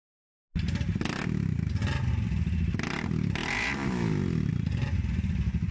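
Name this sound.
motorcycle exhaust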